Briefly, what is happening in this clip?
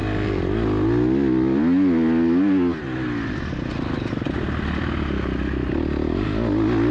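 KTM SX-F four-stroke single-cylinder motocross engine, heard up close on board, revving hard and backing off again and again.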